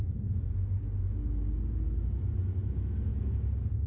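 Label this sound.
truck engine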